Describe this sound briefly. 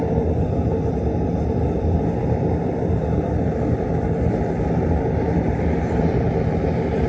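Gas burner of a metal-melting furnace running steadily, with a few sharp metal clinks as the steel lid and crucible tongs are handled.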